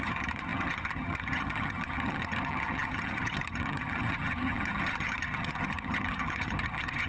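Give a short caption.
ATV engine running as the quad is ridden along a trail, its pitch rising and falling repeatedly with the throttle.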